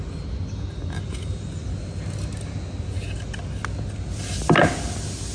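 Log debarking machine running with a steady low rumble and faint scattered clicks, broken by a single short, loud knock about four and a half seconds in.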